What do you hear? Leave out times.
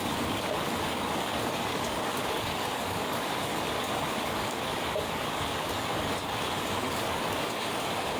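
Heavy thunderstorm rain pouring down steadily and splashing on the ground.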